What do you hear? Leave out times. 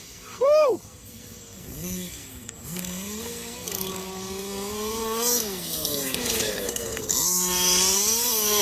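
Small two-stroke petrol engine of a 1/5-scale RC buggy running.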